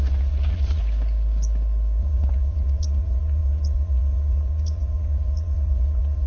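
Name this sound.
zebra hooves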